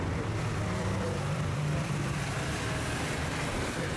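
Car engine running as a car drives along the circuit: a deep steady engine note that rises slightly about a second in, over a broad wash of noise.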